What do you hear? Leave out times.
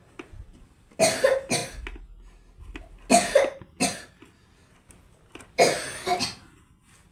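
A man coughing repeatedly.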